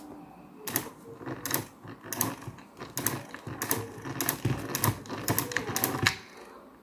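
Miniature model engine built from PVC being turned over by a hand crank, its small parts clattering with sharp clicks about once or twice a second. The clatter starts about a second in and stops just after six seconds.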